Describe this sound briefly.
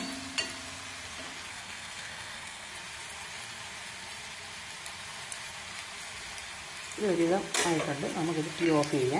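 Oil sizzling steadily as chopped garlic, green chillies and curry leaves fry in an iron kadai. A spoon stirs them.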